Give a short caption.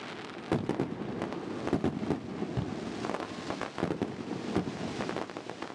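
A fireworks barrage: many shells bursting in rapid succession, with overlapping sharp bangs over continuous crackling.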